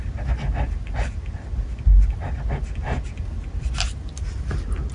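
Ballpoint pen writing on paper in short, faint strokes, with one dull low thump about two seconds in.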